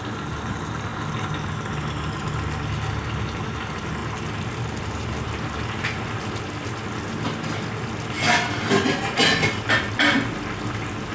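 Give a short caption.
Steady sizzling of a pan of pumpkin and chicken cooking on a gas stove.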